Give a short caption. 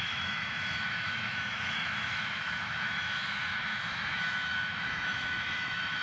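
Boeing 737-200's Pratt & Whitney JT8D turbofans running at low power as the jet taxis past.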